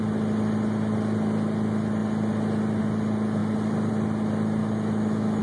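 Tow boat's engine running steadily at speed, pulling a barefoot water-skier, over the even rush of water and spray.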